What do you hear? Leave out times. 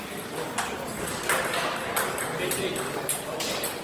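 Table tennis ball struck by paddles and bouncing on a STIGA Expert table in quick clicking rallies, with pauses between points.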